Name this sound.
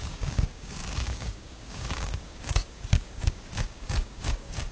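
fabric scratching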